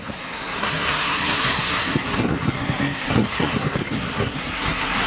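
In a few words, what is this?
engine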